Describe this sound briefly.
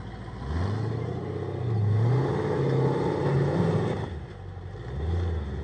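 Rock buggy's engine revving in bursts as it crawls up concrete blocks.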